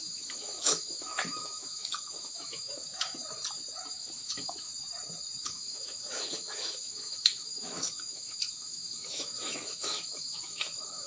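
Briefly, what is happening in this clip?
Close-up eating sounds of someone eating rice and boiled fiddlehead ferns by hand from a steel plate: chewing and mouth sounds with many short clicks.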